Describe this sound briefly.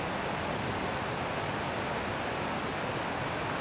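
Steady rushing of a muddy flash flood pouring down a sandy creek bed.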